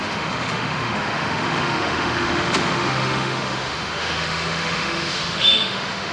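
Road traffic from a busy street: a steady wash of passing cars and motorbikes, with a brief high-pitched tone about five and a half seconds in.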